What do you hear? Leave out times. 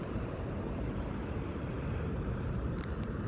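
Steady motorway traffic noise with wind on the microphone.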